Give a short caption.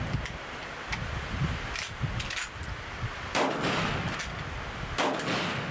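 Sjögren 12-gauge inertia-action semi-automatic shotgun firing four shots, each with a short echo.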